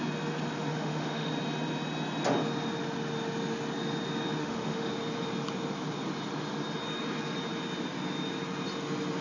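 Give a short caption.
2005 tow truck's engine and rollback bed hydraulics running steadily with a constant tone, while the bed and winch are worked to unload a vehicle.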